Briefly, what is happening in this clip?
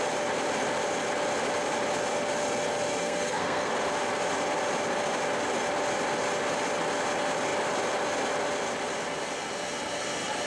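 Webster Bennett vertical turret lathe running under power: a steady mechanical whir with a constant hum tone, shifting slightly in tone a few times.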